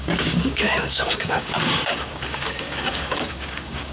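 Handling noise of a dampened wooden guitar side being worked on a hot metal bending iron and lifted off: a cluster of scrapes and sharp knocks in the first two seconds, then lighter ticks.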